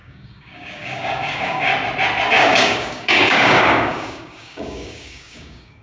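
Scraping on wood that builds for a couple of seconds, then a sudden loud knock that dies away, and a lighter knock after it.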